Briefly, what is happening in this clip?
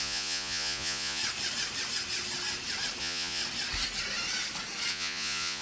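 Lego Mindstorms NXT servo motors driving a small wheeled robot cart across a tile floor, a steady high geared whirring that wavers slightly.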